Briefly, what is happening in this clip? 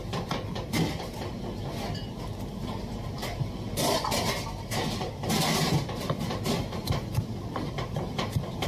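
Chef's knife slicing bell peppers on a plastic cutting board: irregular knocks of the blade striking the board, over a steady background hum.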